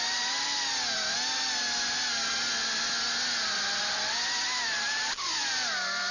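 Motors and propellers of a Geprc cinewhoop FPV drone, heard through the camera mounted on it: a loud, buzzing whine whose pitch wavers up and down with the throttle. About five and a half seconds in there is a brief click, after which the pitch settles a little lower as the drone slows.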